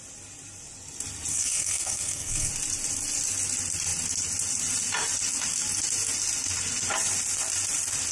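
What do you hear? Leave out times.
Aloo paratha cooking on a hot iron tawa: a few light clicks and scrapes of a spoon on the pan.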